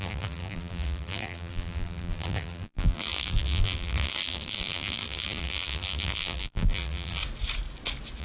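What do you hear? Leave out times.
Homemade fidget toys being handled: sharp clicks and taps scattered throughout, with stretches of crinkling, rustling paper and tape.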